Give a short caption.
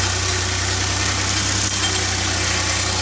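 Diesel engines of road-repair machinery, a JCB loader and a small asphalt roller, running steadily and changing abruptly at several cuts.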